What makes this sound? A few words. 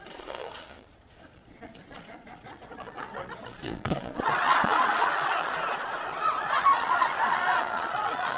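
laugh track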